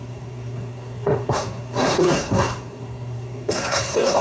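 Kitchen cookware and utensils clattering on a gas range: a few separate knocks and scrapes, over a steady low hum.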